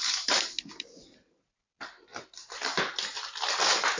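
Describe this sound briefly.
Fresh banana leaves rustling and crinkling in irregular bursts as they are folded and pressed down into a steel pot to cover the food and seal in the steam.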